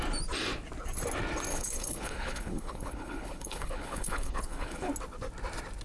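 Miniature Australian Shepherd panting hard as it scrambles up a rock crevice, with short scuffs and clicks on the rock as it climbs.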